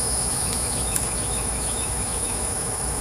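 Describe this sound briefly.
Outdoor insects giving a steady, high-pitched drone.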